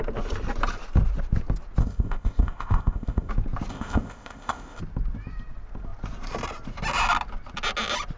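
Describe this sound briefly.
Plastic rear bumper cover of a BMW X5M being worked loose by hand: a run of irregular plastic clicks, knocks and rattles as it is pulled at its clips.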